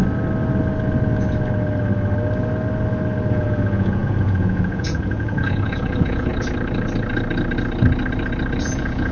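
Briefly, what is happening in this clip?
2005 Mercedes-Benz O530 Citaro city bus heard from inside the cabin: its OM906hLA six-cylinder diesel and ZF automatic gearbox running.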